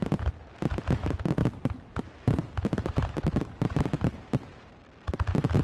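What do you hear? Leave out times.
Weco display fireworks: aerial shells bursting in a dense, rapid barrage, bang after bang overlapping.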